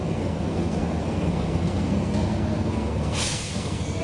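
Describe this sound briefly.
Cummins ISL inline-six diesel engine of a 2011 NABI 416.15 transit bus running, heard from the rear seats inside the cabin as a steady, loud low drone, with a few light clicks from the bus interior.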